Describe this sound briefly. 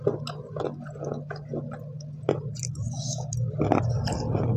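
Close-miked biting and chewing of dry clay pieces.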